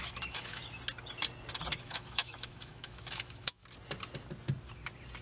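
Plastic centre-console trim and its wiring connectors being handled, making a run of light clicks and rattles, with one sharp click a little past the middle.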